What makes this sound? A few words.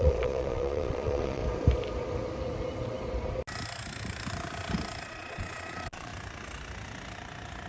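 engine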